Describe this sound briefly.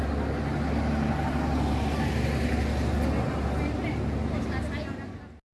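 City street sound: motor traffic with a steady low rumble, with people's voices in the background.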